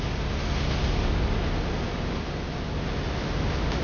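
Steady rushing noise with a deep rumble underneath and no distinct tones.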